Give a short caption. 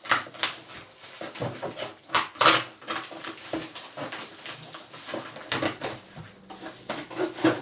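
Scissors snipping and slitting through packing tape and plastic wrap on a cardboard parcel, with plastic crinkling and the box scraping as it is handled. The sound is a string of short, sharp crackles and snips.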